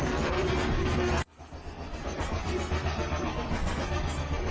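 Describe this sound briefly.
Steam train running along the rails, a steady rumble with strong low end.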